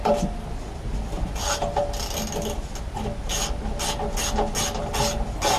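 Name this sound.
ratchet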